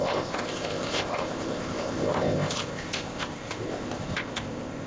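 HP LaserJet MFP M438nda copier running a copy job: a steady motor whir as the automatic document feeder draws the original sheet through, with repeated sharp clicks and clacks from the mechanism.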